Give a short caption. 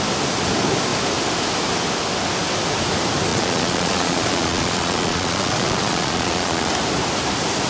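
Heavy rain mixed with small hail pouring down onto roofs and ground: a steady, dense hiss that does not let up.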